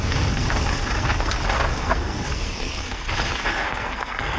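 Wind buffeting the microphone as a mountain bike rolls down a dirt trail, with tyre noise and scattered clattering knocks from the bike over rough ground. It eases off a little about two and a half seconds in.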